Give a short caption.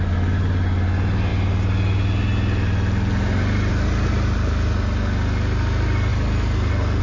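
ATV engine running at low trail speed, its note wavering a little up and down as the throttle changes.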